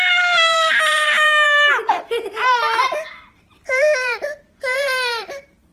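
Infant crying: one long, steady wail of about two seconds, then three shorter cries with pauses between them.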